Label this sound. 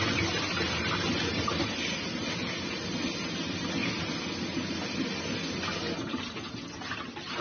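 water tap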